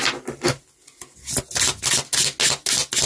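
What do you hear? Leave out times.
A deck of oracle cards being shuffled by hand.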